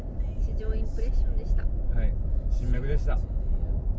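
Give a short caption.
Steady low road rumble inside the cabin of a Mercedes-Benz G400d driving at highway speed, with voices talking over it.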